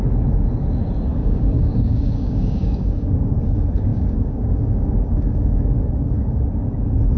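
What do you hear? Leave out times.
Steady low rumble of road and engine noise inside a moving car's cabin.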